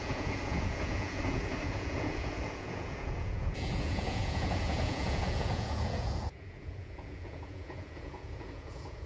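Madrid Metro series 6000 electric train (CAF, 1998) passing on its tracks: a steady rumble of wheels on rail with a thin high whine, turning hissier and louder as it passes close about three and a half seconds in. The sound drops abruptly about six and a half seconds in to a quieter rumble as the train moves off.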